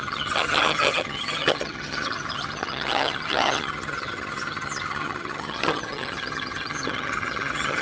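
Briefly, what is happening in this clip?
Electric drive of a Land Rover Series scale RC crawler whining steadily as it creeps over rocks, with tyres scrabbling on stone in a couple of short bursts and a few sharp knocks.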